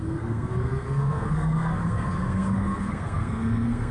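Tram's electric traction motors whining as it accelerates, several pitches rising together over the low rumble of the running gear.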